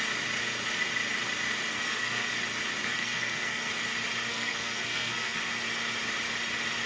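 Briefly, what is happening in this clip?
Single-serve countertop blender motor running steadily, blending a thick tahini sauce, with a steady high whine over the rush of the blades.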